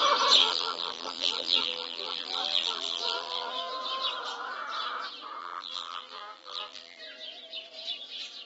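Chickens clucking and chirping, growing steadily fainter, then cutting off abruptly near the end.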